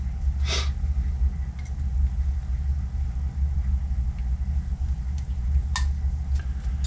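Small parts being handled on a workbench: a brief rustle about half a second in, then a sharp click and a few light ticks near the end, over a steady low hum.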